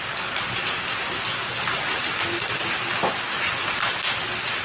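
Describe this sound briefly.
Nendran plantain slices sizzling faintly in hot ghee in a frying pan, with sharp taps and scrapes of a spatula as the slices are turned over.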